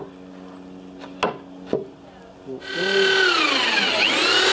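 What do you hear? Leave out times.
Cordless drill driving screws into a wooden frame.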